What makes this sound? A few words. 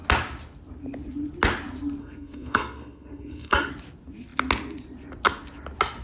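flint knapping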